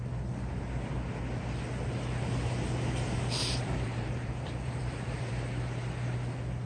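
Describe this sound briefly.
Steady low drone of a motorboat engine running out on the water, over a rumble of wind and sea.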